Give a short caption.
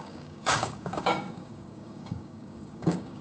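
Kitchen knife slicing daikon radish on a wooden cutting board.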